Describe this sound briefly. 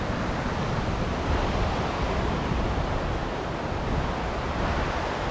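Sea surf washing steadily onto a beach, with wind buffeting the microphone as a low rumble.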